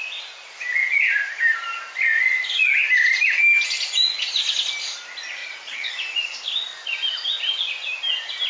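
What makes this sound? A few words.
bird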